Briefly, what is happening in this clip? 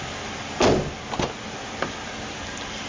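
Car door handling.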